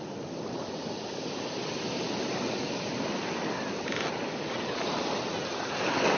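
Sea waves washing on a shore, a steady rushing that swells louder about five and a half seconds in.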